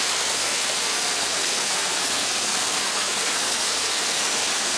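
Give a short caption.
Radial engine of a Spirit of St. Louis replica aircraft running steadily during a ground run, heard as a loud, even rushing noise with only a faint hum under it.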